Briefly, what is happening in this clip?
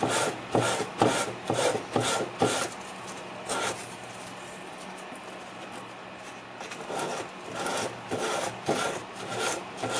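Sanding the plastic coating off a copper trace on an instrument cluster's printed circuit to bare it for soldering.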